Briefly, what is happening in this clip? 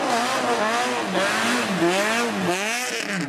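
Renault Clio R3 rally cars' naturally aspirated 2.0-litre four-cylinder engines revving hard, the pitch climbing and dropping again and again through gear changes and braking.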